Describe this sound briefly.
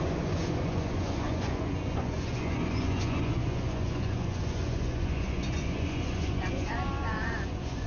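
Street-side ambience: a steady rumble of passing traffic with voices in the background and a few sharp clicks, the handling of plastic takeaway boxes and bags.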